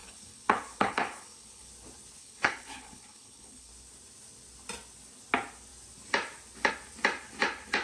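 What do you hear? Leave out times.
Sharp clicks of metal cooking utensils. A few come scattered.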